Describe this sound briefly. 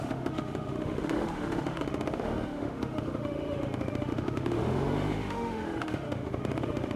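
Beta trials motorcycle engine heard from on board while riding over rough ground, the revs rising and falling over and over as the throttle is blipped and eased.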